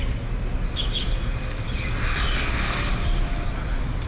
拉勞蘭部落 Lalaulan, Taimali Township - In aboriginal tribal streets
In aboriginal tribal streets, Traffic sound, Bird cry, Old man and footsteps